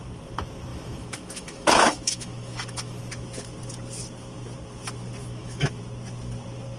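Light handling noises: scattered small clicks and one short, louder rustle or scrape about one and a half seconds in, over a steady low hum.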